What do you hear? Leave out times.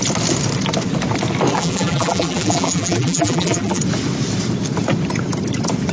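Scattered light taps and flaps of a freshly netted catch of fish flopping in the bottom of a boat, over a steady low hum.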